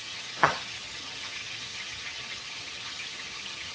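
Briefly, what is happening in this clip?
Chef's knife knocking on a wooden cutting board as a red bell pepper is cut around its core.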